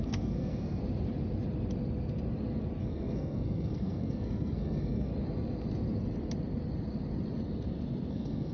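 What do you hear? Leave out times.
Jet airliner cabin noise on final approach: steady engine and airflow noise with a steady engine hum.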